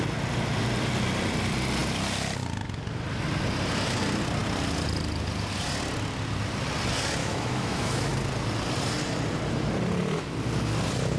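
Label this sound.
quad bike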